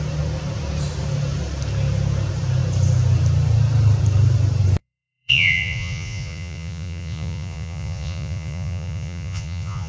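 A steady low rumble, cut off briefly about halfway through. Right after the break comes one short, high squeal falling in pitch, as from an infant macaque, with faint crackles of dry leaves over the rest.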